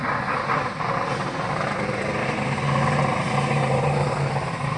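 An engine runs steadily with a low drone, which grows stronger about halfway through.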